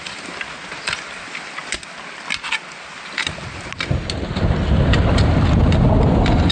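Rain, with scattered sharp taps in the first half. About halfway through, a loud low rumble swells up and holds.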